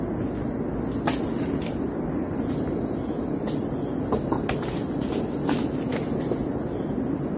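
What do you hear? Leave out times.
Insects trilling steadily in a continuous high-pitched drone, with scattered light clicks and taps over a low background rumble.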